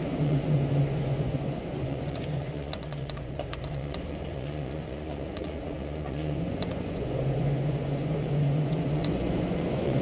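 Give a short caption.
Jeep TJ engine running as it drives along a dirt trail.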